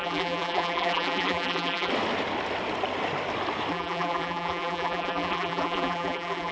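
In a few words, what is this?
river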